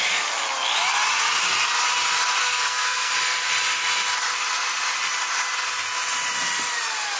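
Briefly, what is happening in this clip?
Electric drill spinning a wire wheel against a rusty steel axe head, its motor whining steadily.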